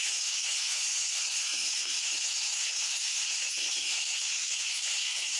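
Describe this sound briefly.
Mashed tomato frying in hot oil in a metal kadai.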